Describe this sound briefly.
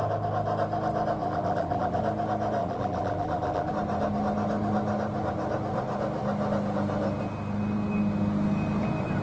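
Soundtraxx Tsunami sound decoder in a Bachmann Climax G-scale model locomotive, playing fast, even steam chuffing through the locomotive's speaker as it runs. A lawnmower engine runs steadily underneath.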